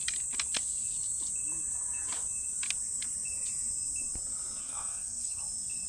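Steady high-pitched drone of summer insects, with a few small sharp clicks scattered through it.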